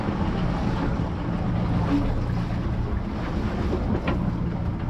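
A small boat's motor running slowly at idle, with wind buffeting the microphone and water washing against the hull.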